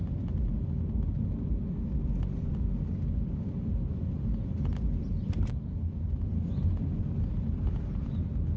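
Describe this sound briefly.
Car driving in city traffic: a steady low rumble of engine and road noise.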